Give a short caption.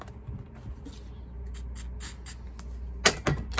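Small hand tools and metal bag hardware being handled on a steel bench block.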